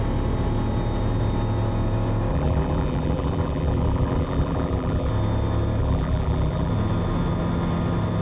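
Kitfox light aircraft's piston engine and propeller running steadily at takeoff power, a constant pitched drone.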